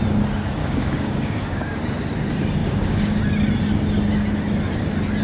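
Wind buffeting the microphone and small waves lapping around a kayak, with a steady low hum underneath and faint bird calls.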